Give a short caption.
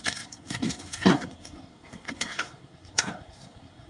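Metal tongs knocking and scraping as burning firewood is pushed into the gaps of a homemade steel biomass gasifier stove.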